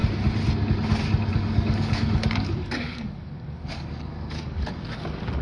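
A motor running with a steady hum, which winds down and stops about two and a half seconds in; a few sharp clicks and knocks follow.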